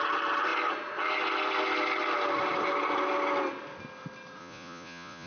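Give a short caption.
Nickel Plate Road No. 765 steam locomotive's whistle blowing loud, several tones at once.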